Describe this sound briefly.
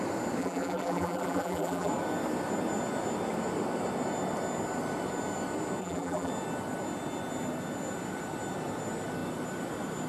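Steady rush and whine of a jet aircraft's turbine close by, several thin high tones held over a broad rush.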